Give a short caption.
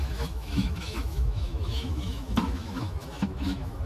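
A small plastic bucket knocking and rubbing as a borzoi puppy picks it up in its mouth and carries it through grass: a few sharp knocks.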